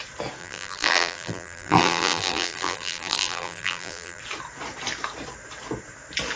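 A sharp knock about half a second in, then a stretch of paper crinkling and scattered small clicks and rustles: fast-food paper packaging being handled on a table.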